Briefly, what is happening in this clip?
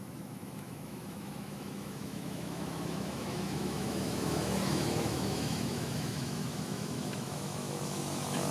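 A motor vehicle's engine passing by.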